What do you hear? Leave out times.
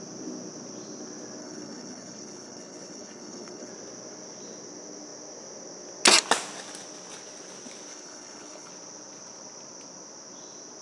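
Crickets trilling steadily in a high, even chorus.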